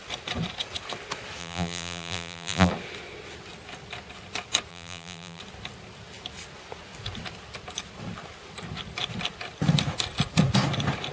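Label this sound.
metal parts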